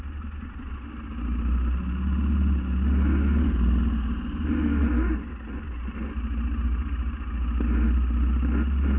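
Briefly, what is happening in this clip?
Quad bike (ATV) engine running close to the microphone as the machine rolls over a rough field track.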